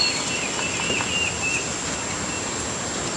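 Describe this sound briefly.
Wild birds singing outdoors.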